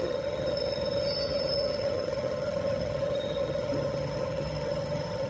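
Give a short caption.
A steady droning hum throughout.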